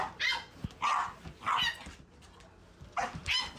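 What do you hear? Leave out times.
Puppy barking: about eight short, high-pitched barks, most of them in quick pairs.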